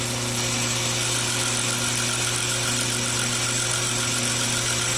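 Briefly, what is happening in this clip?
Atlas 618 bench lathe running steadily.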